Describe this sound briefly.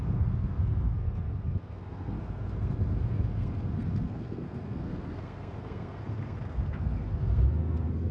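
Pickup trucks rolling in a group, their engines and exhausts running loud and low over road and wind noise.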